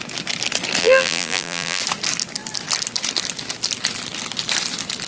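Crinkling, crackling rustle: a dense run of small sharp crackles through the whole stretch, with one short pitched vocal sound about half a second in.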